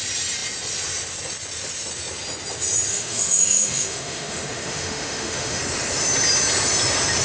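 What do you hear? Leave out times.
Double-stack intermodal freight train rolling past: a steady rumble of steel wheels on rail, with high-pitched wheel squeals that come and go.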